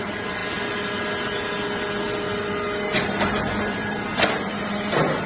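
Hydraulic metal-shaving briquetting press running: a steady mechanical hum, with three sharp clacks in the second half.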